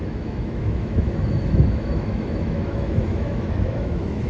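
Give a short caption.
New York City Subway R188 train on the elevated IRT Flushing Line running in over the steel structure, its rumble growing louder as it comes close.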